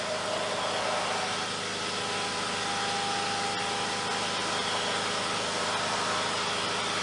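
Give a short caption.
A few clunks and three short high beeps.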